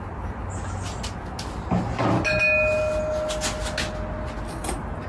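Glaze-fired ceramic pieces knocking together as they are lifted out of an electric kiln. Two sharp knocks come about two seconds in, and one of the pieces then rings clearly for about two seconds as the ring fades. Lighter clicks follow.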